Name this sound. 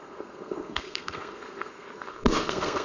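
roman candle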